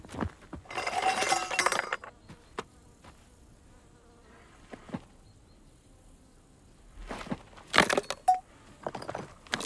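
Stones and loose earth being handled at the edge of a dug pit: sharp clinks and knocks of rock on rock, a rough scraping rustle about a second in, then another cluster of knocks about seven and a half seconds in.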